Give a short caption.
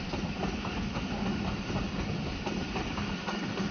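Pakistan Railways passenger coaches rolling past close by. Their wheels clack over the rail joints in quick, uneven clicks over a steady rumble.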